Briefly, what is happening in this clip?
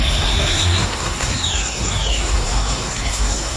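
Rainforest ambience: a steady high insect whine.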